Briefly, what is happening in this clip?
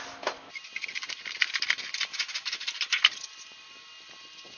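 Thin galvanized sheet steel sliding and flexing on a metal-topped bench in several separate swishes.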